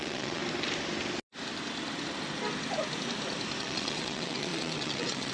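Road traffic with vehicle engines running, a steady hum and rumble that cuts out completely for an instant a little under one and a half seconds in.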